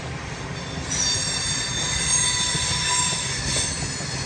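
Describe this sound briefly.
Herzog ballast cars rolling past on the rails: a steady low rumble of steel wheels.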